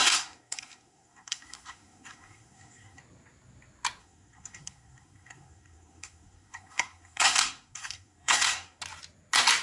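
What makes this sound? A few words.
labeling gun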